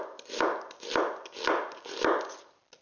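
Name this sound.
knife chopping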